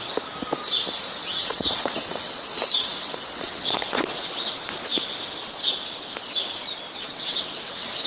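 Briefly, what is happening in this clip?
Morning chorus of many small birds chirping and twittering together, high-pitched and continuous. A few sharp clicks cut through it.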